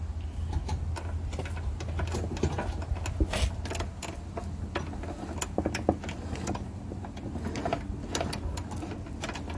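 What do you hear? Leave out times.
Steering gear of a Toro LX425 lawn tractor being worked by turning the steering wheel, the new pinion meshing with the stamped steel sector gear with scattered irregular clicks and ticks over a steady low hum. The freshly tightened pinion is set too tight: the steering turns, but it's really tight.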